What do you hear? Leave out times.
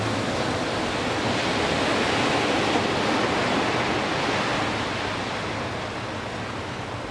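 Ocean surf breaking and washing up a sandy beach, a steady rushing that swells and eases.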